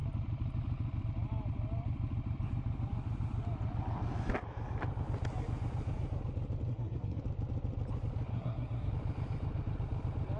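Suzuki DR-Z400SM's carbureted single-cylinder engine idling steadily while the bike stands, with a sharp click about four and a half seconds in.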